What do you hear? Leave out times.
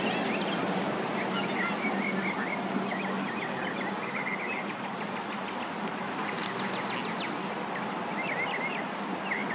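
Outdoor ambience with a steady background hiss and series of short, high chirping bird calls throughout.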